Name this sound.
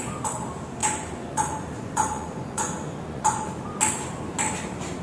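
ping-pong ball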